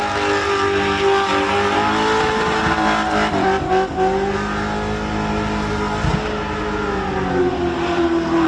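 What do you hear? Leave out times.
Holden Commodore burnout car's engine held at high revs while its rear tyres spin on the pad. The engine note swings down and back up in long waves as the throttle is worked, over a steady rush of tyre noise.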